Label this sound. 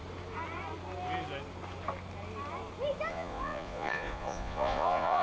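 crowd voices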